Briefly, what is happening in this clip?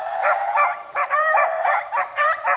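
A pack of beagles giving voice while trailing a rabbit: rapid, overlapping short barks from several hounds.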